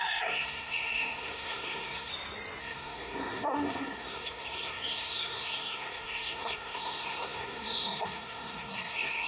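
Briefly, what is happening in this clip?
Birds calling and chirping over a faint steady insect hum.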